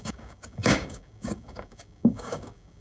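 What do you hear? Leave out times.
Plastic engine-bay covers over a Mercedes-Benz W163's fuse and relay box being handled and pressed into place: plastic rubbing and scraping with irregular clicks and knocks.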